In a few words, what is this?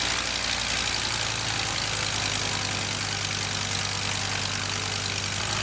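radial engine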